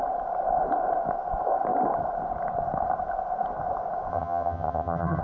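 Muffled underwater creek ambience picked up by an action camera held under the water: a steady dull rush of current with scattered small clicks and ticks.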